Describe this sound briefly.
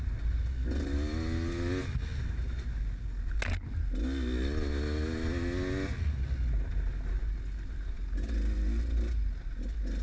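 Enduro dirt bike engine running under way over a rough trail, revving up again and again in rising bursts over a heavy low rumble.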